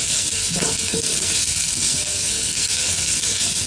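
Chopped vegetables sizzling steadily in oil in a frying pan, stirred with a wooden spatula, with a few light scrapes.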